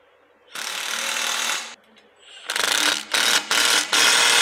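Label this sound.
impact wrench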